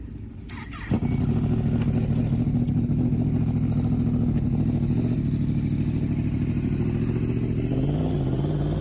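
KTM RC390's single-cylinder engine starting about a second in, then idling steadily, with a brief rev that rises and falls near the end.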